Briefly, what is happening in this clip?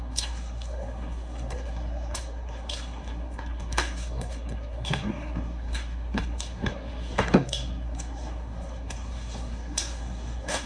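Close-up eating sounds: chewing, lip smacks and sharp mouth clicks as chicken is eaten by hand, scattered irregularly over a steady low hum.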